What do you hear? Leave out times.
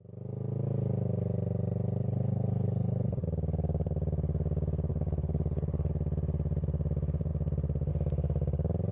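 Kawasaki ER-6f's parallel-twin engine running at low road speed, its revs rising and falling several times as the bike rides off.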